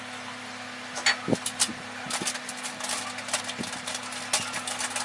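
Soldering on an inverter circuit board: irregular small clicks and crackles from about a second in, over a steady low hum.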